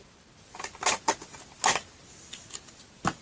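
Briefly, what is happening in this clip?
Hard plastic parts of a toy wardrobe playset clicking and knocking together as the drawers are pushed back in. The taps are irregular.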